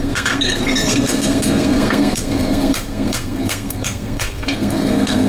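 Hand hammer tapping a pritchel through the nail holes of a steel horseshoe on the anvil, punching out the holes marked by the stamp: a dozen or so light, sharp metal knocks at an uneven pace.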